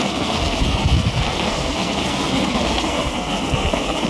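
A geothermal hot spring vent bubbling and spattering, with a steady rushing hiss of steaming water.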